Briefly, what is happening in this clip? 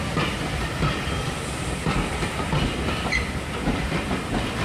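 Heritage passenger train's vintage coaches rolling past, a steady rumble of wheels on rail with a continual run of clicks and clacks as the wheels cross rail joints.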